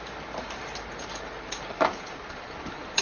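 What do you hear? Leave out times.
Light, irregular clicks and taps as fingers work the small metal and plastic parts of a JVC GY-HD251 camcorder's tape deck mechanism.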